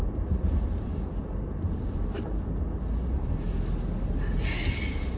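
Low, steady rumble of a car's engine and tyres heard from inside the cabin as it drives slowly. A brief higher hiss comes about four and a half seconds in.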